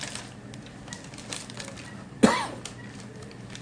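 A single sharp cough about two and a half seconds in, over faint clicks and plastic rustling from equipment being handled.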